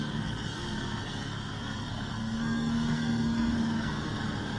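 Jet ski engine running steadily at high throttle to power a flyboard's water jet, heard across open water as a steady drone that swells slightly around the middle.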